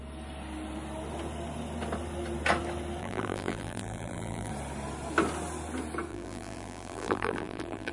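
Kobelco SK210LC hydraulic excavator working soil: its diesel engine runs steadily with a whine from the hydraulics while the bucket digs and lifts earth. A few short sharp clanks from the bucket and its linkage are spread through.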